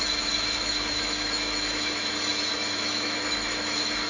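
Chester metal lathe running at about 300 RPM while a parting tool is fed steadily into the spinning workpiece: a steady motor hum with a high whine above it.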